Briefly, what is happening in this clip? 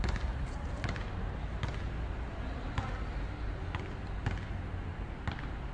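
Basketball bouncing on an outdoor court.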